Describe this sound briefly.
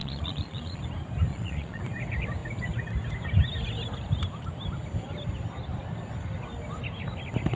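Outdoor ambience of many short bird chirps and calls scattered throughout, over a steady high-pitched insect drone and a low wind rumble.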